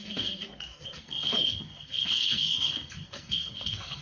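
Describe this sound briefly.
Grand basset puppies playing and tussling over plush toys: small low growls, scrabbling paws and scattered clicks and taps. A high thin tone at one steady pitch comes and goes throughout.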